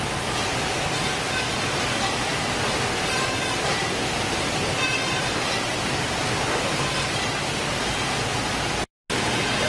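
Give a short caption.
Steady, loud machinery noise from a fish-processing line on a factory ship, with conveyors and processing machines running continuously.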